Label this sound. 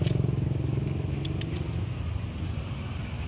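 vehicle engine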